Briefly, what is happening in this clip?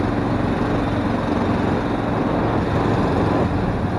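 Small gasoline mud motor running steadily, pushing an aluminum jon boat along at an even speed.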